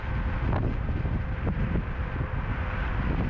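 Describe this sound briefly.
Wind buffeting the camera microphone on a moving Kaabo Mantis King GT electric scooter: a loud, steady rumble with a faint steady whine under it. A few short knocks come through as the scooter rides over bumps.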